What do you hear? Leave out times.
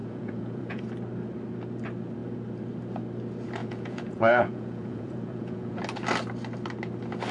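Crackling and rustling of a plastic snack pouch being handled, in clusters of short clicks, over a steady low hum from the room. Three brief muttered vocal sounds break in.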